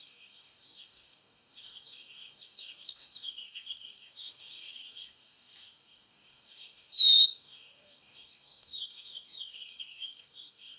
Soundscapes > Nature
Birds Feeding 1
Birds flying to and from feeder, chirping, wings flapping, insects buzzing. Distant propeller aircraft during last 2 to 3 minutes. Zoom H4N Pro, Neewer CM28 microphones. #6:40 bubbling from nearby fountain #8:35 distant propeller aircraft starts
bird, birds, birdsong, blackbird, chripping, doves, feeding, field-recording, flapping, nature, wings